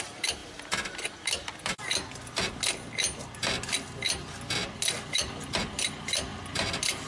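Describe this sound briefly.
Hydraulic bottle jack being pumped by its handle.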